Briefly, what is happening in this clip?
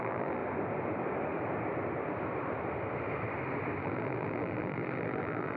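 Jet airliner engines passing.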